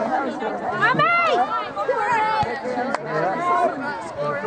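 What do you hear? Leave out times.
Sideline spectators' overlapping chatter: several voices talking at once, none of it clear.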